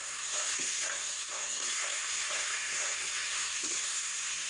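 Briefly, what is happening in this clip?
Sliced green papaya frying in a pan with garlic and onion, a steady sizzle.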